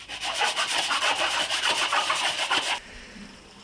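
A pallet-wood plank being rubbed by hand with an abrasive, in quick repeated back-and-forth strokes that stop about three seconds in.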